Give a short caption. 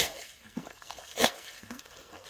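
Water being bailed from a shallow muddy puddle with a plastic bucket.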